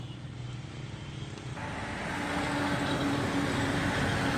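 A motor running with a steady hum, growing louder from about two seconds in, then cut off abruptly.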